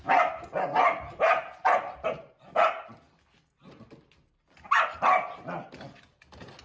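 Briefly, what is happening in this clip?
Nova Scotia duck tolling retriever barking.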